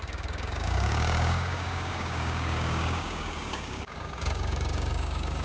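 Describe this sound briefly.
Ford 3600 tractor's three-cylinder diesel engine running while it works a rear blade through soil. Its pitch and loudness rise and fall several times as the load and throttle change.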